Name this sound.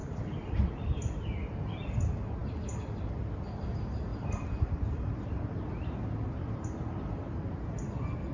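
bird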